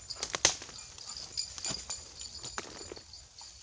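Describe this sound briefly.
Footsteps crunching through dry leaf litter and undergrowth, with twigs cracking in an irregular run of short snaps.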